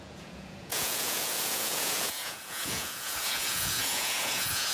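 Compressed-air blow gun hissing as it blasts metal chips off a freshly milled breech plug and its chuck, starting abruptly about a second in, with a brief dip partway through.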